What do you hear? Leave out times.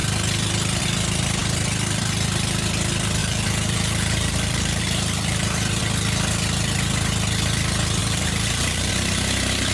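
Bangka outrigger boat's engine running steadily while underway, a loud, even drone.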